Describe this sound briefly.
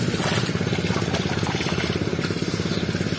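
Rice seedlings being pushed by hand into a flooded paddy.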